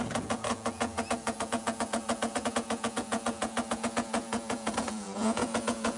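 Tuned car engine held on a two-step launch limiter: a steady engine tone broken by rapid, even bangs from the exhaust, about seven a second, with a brief dip about five seconds in.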